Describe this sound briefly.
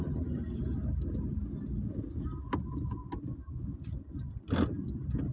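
Car engine and road noise heard from inside the cabin as the car drives slowly: a steady low rumble.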